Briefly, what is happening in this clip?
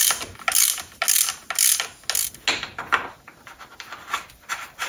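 Socket ratchet wrench clicking as it works the fork yoke's pinch bolt.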